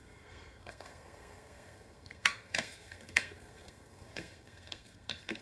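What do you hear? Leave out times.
Scattered sharp clicks and taps from pruning shears and plastic plant pots being handled.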